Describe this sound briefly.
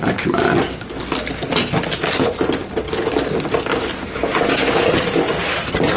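A bunch of keys jangling and scraping against a taped cardboard box as a key is used to cut through the packing tape, with cardboard rustling and an irregular run of short clicks and scratches.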